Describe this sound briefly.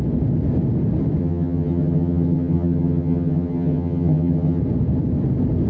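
Embraer E175 cabin noise during the climb after takeoff: the GE CF34-8E turbofans at climb power and the airflow make a loud, steady low rumble with a hum in it.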